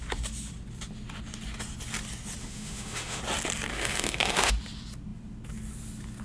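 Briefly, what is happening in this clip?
Pages of a spiral-bound grid-paper notebook being turned, each turn a papery swish, with a quieter rustle of the paper being handled in between.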